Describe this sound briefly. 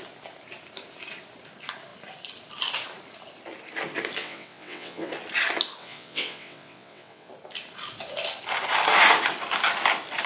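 Close-miked eating sounds: a person chewing chicken nuggets and french fries, with wet mouth noises and crisp crunches.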